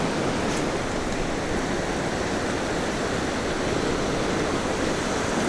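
Surf washing against the rocks of a jetty: a steady rush of sea water.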